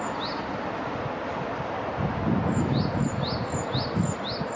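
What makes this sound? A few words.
bird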